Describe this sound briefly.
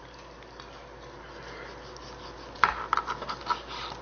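Chef's knife cutting a roasted lamb rack into chops, held with metal tongs.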